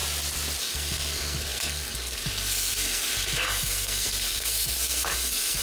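Garlic sizzling steadily in a hot pan, with a few sharp clicks of a utensil against the pan as it is stirred.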